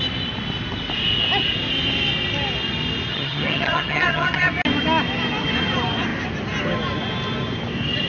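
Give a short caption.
Players and spectators at an outdoor football match shouting and calling out.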